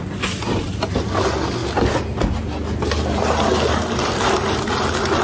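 Dead leaves and debris being scraped and scooped by hand out of a metal roof gutter: irregular rustling and scraping with many small knocks against the metal.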